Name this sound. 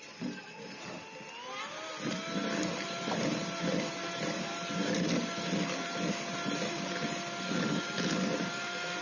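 hand mixer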